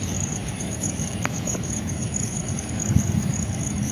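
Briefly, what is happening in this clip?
A passing train's rumble fades away into the distance, leaving insects chirping in a steady high trill with a regularly pulsing higher note.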